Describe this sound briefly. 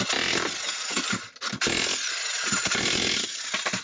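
Broken concrete rubble being cleared by hand: chunks and grit scraping on the concrete slab, knocking together and being dropped, in irregular bursts of scraping with sharp clicks.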